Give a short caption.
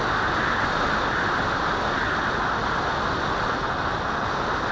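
Wind rushing over the microphone of a camera on a small aircraft in flight.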